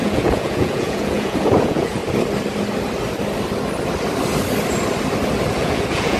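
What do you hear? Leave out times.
Steady mechanical rumble of port and ship machinery while a container gantry crane hoists a heavy load.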